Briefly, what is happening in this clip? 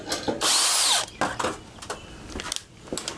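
Cordless drill/driver backing screws out of the carrier rail overhead, run in three short bursts, its whine rising and falling with each trigger pull. Before the drill runs there is a long stretch of knocking and rattling.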